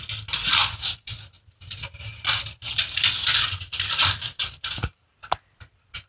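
Pet rats rustling and tearing paper bedding in their cage in irregular bursts as they drag it about to build a nest, with a few clicks near the end.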